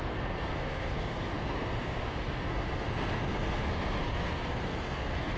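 A large waterfall making a steady rushing noise with a deep rumble underneath.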